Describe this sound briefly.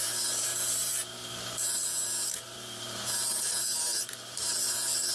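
Bench grinder running with the steel head of a Proto ball peen hammer pressed against its wheel: a steady motor hum under the hiss of the wheel grinding steel.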